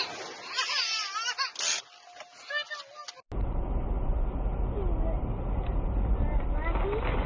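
A voice with laughter-like sounds over light noise, then a sudden cut about three and a half seconds in to the steady low rumble of road and engine noise heard from inside a moving car.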